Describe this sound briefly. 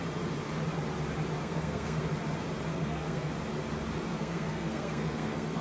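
A batch of potato fries sizzling and bubbling hard in a large commercial open deep-fry tank, stirred with a wire skimmer, over a steady low mechanical hum.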